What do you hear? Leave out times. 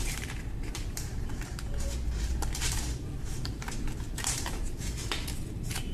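Cardboard insert card from an earphone box being handled: irregular rustling, scraping and crinkling with short clicks as the wired earphones and their cable are worked free of it.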